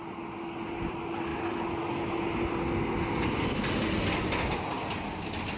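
Toy container truck whirring steadily, its small wheels and gears running, with a faint rapid ticking.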